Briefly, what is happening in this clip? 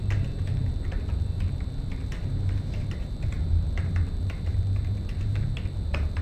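Computer keyboard typing: irregular, quick keystroke clicks as commands are entered into a router console, over a steady low electrical hum and a faint high steady tone.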